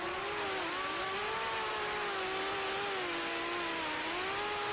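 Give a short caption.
FPV racing quadcopter's electric motors and propellers, recorded by the camera on the drone.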